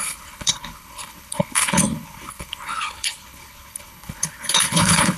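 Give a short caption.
Metal clinks and knocks as the cast motor housing and stator of a disassembled half-horsepower water pump are handled and shifted on a table, with a screwdriver against the winding leads.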